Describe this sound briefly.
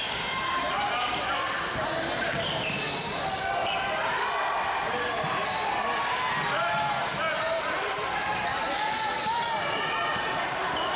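Indoor basketball game: many voices of players and spectators calling out over one another in an echoing gym, with a basketball bouncing on the hardwood floor.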